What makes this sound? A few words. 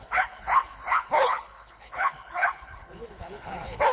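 dog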